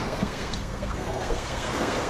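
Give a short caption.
Sea surf washing in, with wind buffeting the microphone in a loud, steady rush.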